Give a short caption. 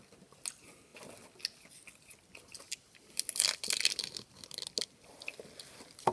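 Chewing and biting into crispy breaded spicy chicken nuggets: a steady run of faint crunches and small mouth clicks.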